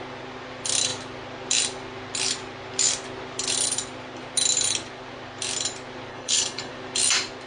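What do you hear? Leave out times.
Hand ratchet and socket running in a camshaft timing-gear bolt on a Chevy 350 small-block V8.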